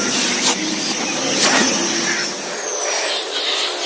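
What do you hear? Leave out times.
Wild birds chirping and calling.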